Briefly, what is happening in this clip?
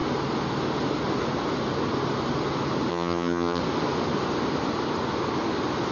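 Fishing boat's engine running steadily, a low hum under the wash of surf.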